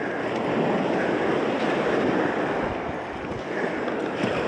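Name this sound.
surf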